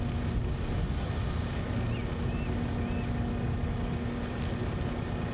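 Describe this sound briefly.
Concrete mixer truck running steadily as it discharges concrete, a constant engine hum under a loud, even rumble.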